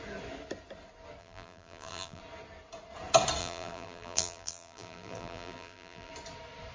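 Metal utensil clinking and scraping against a ceramic bowl while mashing boiled potatoes with butter, with three sharp clinks a little past the middle, the loudest, and a few fainter ones earlier.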